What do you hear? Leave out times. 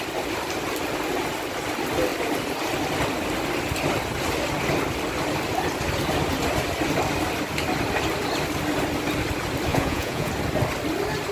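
Garib Rath Express passenger coaches rolling past on the rails, a steady rushing noise with scattered short clicks.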